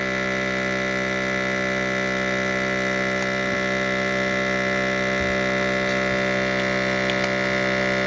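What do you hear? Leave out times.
Inkbird Plus vacuum sealer's pump running steadily as it draws the air out of a bag holding a pork knuckle.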